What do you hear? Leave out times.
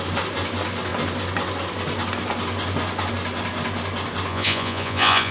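Wooden spatula stirring thick okra curry in a pan.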